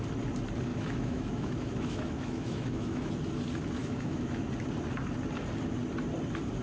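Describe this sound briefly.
Steady low rumbling background noise, with a few faint crinkles and ticks from a plastic packet being tipped and handled over a plastic bowl.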